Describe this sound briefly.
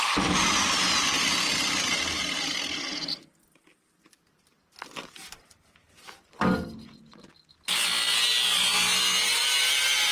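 Angle grinder cutting steel, a loud steady hiss whose whine wavers as the disc loads in the cut.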